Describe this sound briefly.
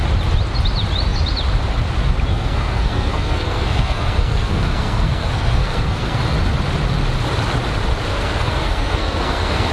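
Steady rushing of a rain-swollen creek in flood: an even wash of water noise with a low rumble underneath.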